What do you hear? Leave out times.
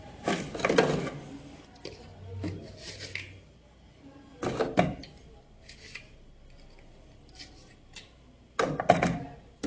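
Scattered knocks and handling noises from the plastic detergent dispenser drawer of a top-load washing machine as powder detergent is put in.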